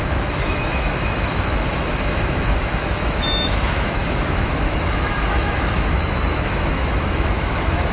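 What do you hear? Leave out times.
Steady factory ambience: a dense, even machinery rumble, strongest in the low end, with a faint high whine held throughout and a few light clicks.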